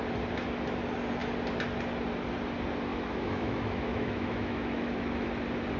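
A steady mechanical hum with a constant low drone that does not change in speed or pitch.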